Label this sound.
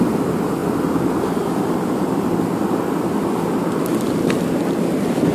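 ambience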